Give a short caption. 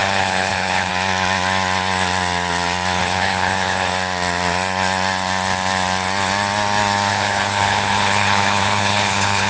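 Small petrol mini weeder (mini tiller) engine running hard under load as its tines dig through loose soil. The steady, loud engine note dips and recovers slightly now and then as the load changes.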